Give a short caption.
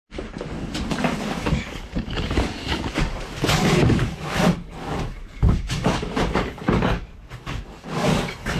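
Old carpet being ripped up off a bus's wooden floor.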